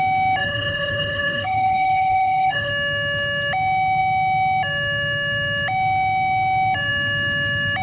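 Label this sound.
level crossing alarm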